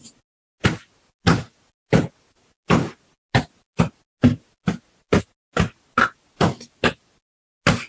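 A run of about fourteen short, light taps, roughly two a second and unevenly spaced.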